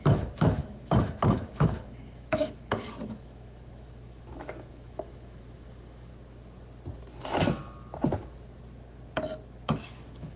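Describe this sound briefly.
Kitchen knife chopping vegetables on a wooden cutting board.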